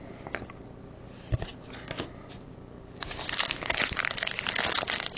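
A few light taps and a soft thump, then from about two and a half seconds in, dense crinkling of a foil trading-card pack wrapper being handled and torn open.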